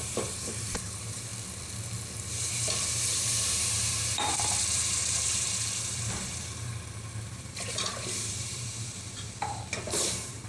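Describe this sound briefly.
Tomatoes, green chillies and masala sizzling in hot oil in a metal pot while a steel ladle stirs and scrapes through them, with frequent clicks.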